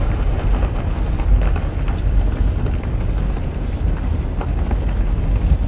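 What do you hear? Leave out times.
Low rumble of a slowly moving car with wind buffeting the microphone.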